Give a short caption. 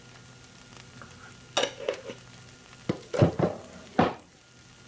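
Stir-fry of vegan meat pieces and vegetables sizzling in a nonstick frying pan as it is tossed and stirred.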